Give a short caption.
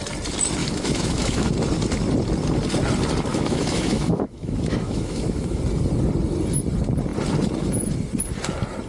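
Mountain bike (Deviate Claymore) riding fast down a muddy, rutted singletrack: steady tyre roar on dirt and wind noise on the camera, with frequent knocks and rattles from the bike over bumps.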